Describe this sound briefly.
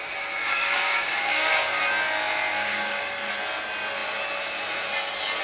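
FLEX FX2141R 24-volt brushless rear-handle circular saw spinning up and making a 45-degree bevel cut through pressure-treated lumber.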